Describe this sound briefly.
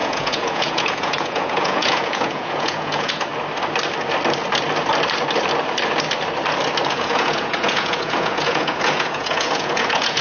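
Heavy rain mixed with hail beating on a window and its sill: a steady downpour peppered with many sharp ticks of hailstones striking.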